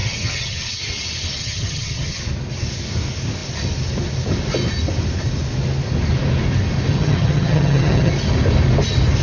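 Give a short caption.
Loaded coal hopper cars of a freight train rolling past: a steady rumble of steel wheels on rail, with scattered clicks as wheels cross rail joints.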